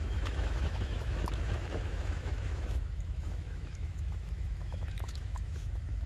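Wind buffeting the microphone, a steady low rumble, with scattered faint clicks.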